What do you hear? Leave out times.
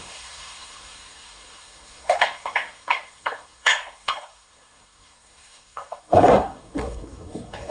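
Kitchen utensils knocking and clinking against a frying pan and the egg jug.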